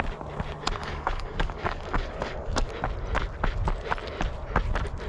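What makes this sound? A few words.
footsteps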